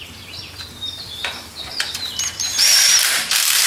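Cordless drill/driver running in two short bursts, starting about three seconds in, driving a bolt home.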